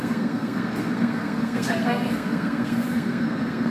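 Steady low hum throughout, with a voice speaking faintly and briefly about two seconds in.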